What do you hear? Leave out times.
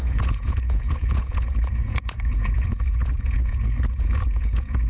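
1997 GT LTS Team full-suspension mountain bike rattling over a rough dirt trail, heard through a handlebar-mounted GoPro. There is a heavy low rumble of wind and vibration, with frequent sharp clicks and knocks from the bike.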